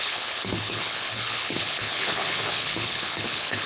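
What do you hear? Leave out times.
Garlic and onion paste sizzling in hot oil in a kadhai, frying as a masala base, with a metal spatula clicking and scraping against the pan at irregular moments as it is stirred.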